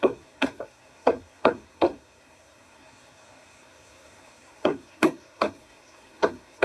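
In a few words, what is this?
tool on wood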